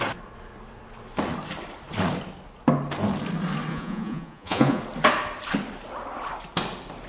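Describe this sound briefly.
Paper pulp and water pouring from buckets onto a large papermaking mould and draining through its screen into a vat.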